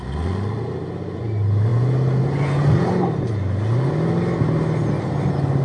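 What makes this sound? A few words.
buggy engine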